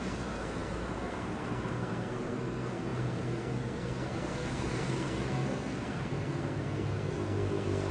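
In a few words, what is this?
car engine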